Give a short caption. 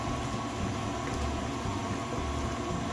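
Tilt-head stand mixer running steadily, its motor giving an even whine as the wire whisk beats egg whites in a steel bowl, whipping them into foam on the way to soft peaks.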